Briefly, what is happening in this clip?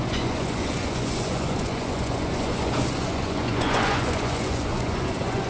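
Food sizzling on a teppanyaki iron griddle.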